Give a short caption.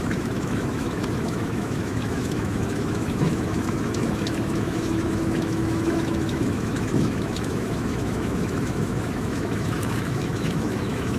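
Steady rushing background noise.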